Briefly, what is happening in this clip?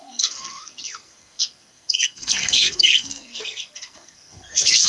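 A flock of budgerigars chirping and chattering.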